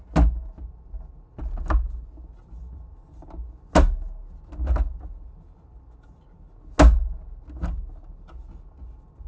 Sound effects > Objects / House appliances
COMPhono-Blue Snowball Microphone, CU Record Player, Crosley, Door, Open, Close Nicholas Judy TDC
A crosley record player door opening and closing.
Blue-brand, Blue-Snowball, close, door, foley, open, record-player